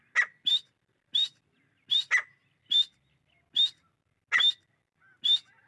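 Grey francolin calling: a series of loud, sharp notes, about two a second, many ending in a quick upward flick.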